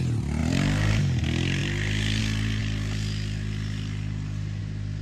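Polaris Scrambler ATV engine revving up and down as the quad spins and pulls away, then running at a steady pitch and fading as it drives off.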